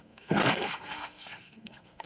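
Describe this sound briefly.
Motocross knee guard being handled: its strap is pulled and fastened, giving a string of short rasping tears, with a few sharp clicks from the plastic shell and strap tab.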